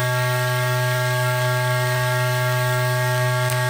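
Steady low electrical hum with several faint steady higher tones above it, and a faint click near the end.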